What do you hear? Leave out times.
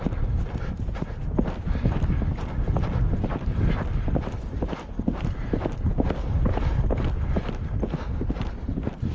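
Hoofbeats of a ridden three-year-old gelding on a dirt track, a steady run of strikes throughout.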